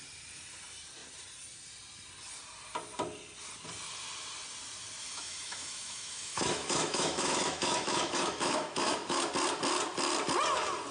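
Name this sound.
impact wrench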